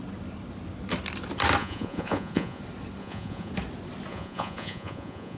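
Light metallic clicks and taps of a small screwdriver and flute keys being handled while an adjustment screw on a student flute's key mechanism is turned, the sharpest click a little under one and a half seconds in and a few fainter ones after.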